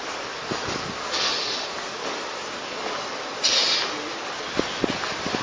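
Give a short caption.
Outdoor street ambience: a steady background of noise and distant voices.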